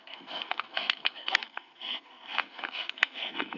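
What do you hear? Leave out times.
Two Staffordshire bull terriers and a Patterdale terrier panting as they tug and chew a plastic bottle between them, with the plastic crackling sharply again and again.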